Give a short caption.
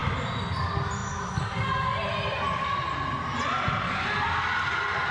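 Sounds of a volleyball game in a gymnasium: irregular low thuds of the ball and players' feet on the floor, with players' voices calling out in the background.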